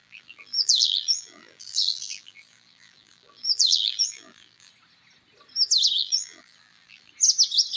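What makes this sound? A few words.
songbird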